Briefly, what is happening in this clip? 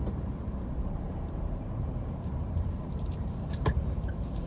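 Steady low rumble of engine and road noise from inside a car crawling in city traffic.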